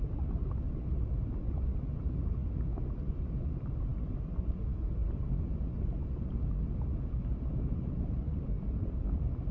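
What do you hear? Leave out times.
Steady low underwater rumble of an aquarium ambience, with faint scattered ticks.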